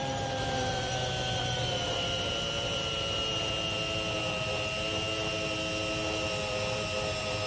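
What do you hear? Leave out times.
Pneumatic angle grinder with a tungsten-alloy milling disc cutting metal: a loud, steady high whine that sinks slowly in pitch as the disc bites and the tool comes under load.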